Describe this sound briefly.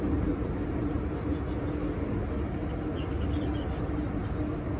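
Inside a passenger car of an MTR M-train running underground: steady rumble of wheels on rail with a steady hum from the train.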